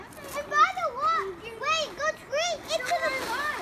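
Children's high-pitched voices calling out and shouting in quick, short bursts, excited but without clear words.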